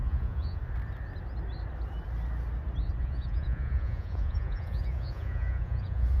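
Outdoor ambience: a steady low wind rumble on the microphone, with small birds chirping faintly throughout.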